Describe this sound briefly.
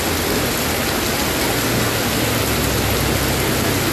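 Heavy tropical rain falling steadily, a dense even hiss of drops striking wet ground and puddles.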